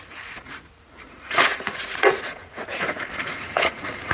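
Paper rustling and crinkling in short, irregular bursts as pages or sheets are handled.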